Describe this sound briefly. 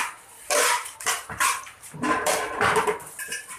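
Metal spoon scraping and knocking against an aluminium pot as minced pork is stirred and mixed, in a string of short irregular strokes.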